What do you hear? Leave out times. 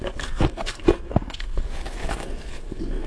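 Soft shaved ice coated in matcha powder being crunched and chewed, a dense run of crackling bites throughout, with a metal spoon scraping against the bowl.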